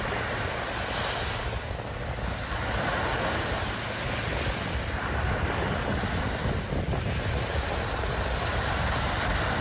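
Small sea waves breaking and washing up a sandy beach, the wash swelling and fading every couple of seconds, over a steady low rumble of wind buffeting the microphone.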